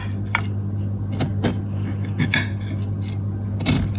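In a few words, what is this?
knife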